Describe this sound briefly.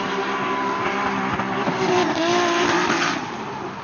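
Drift car engine revving hard, its pitch rising and falling, with tyres screeching as they spin up smoke. It comes in three louder swells.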